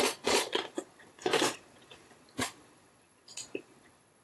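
Keystrokes on a computer keyboard: two sharp key taps in the first half second, then sparser single clicks about a second apart.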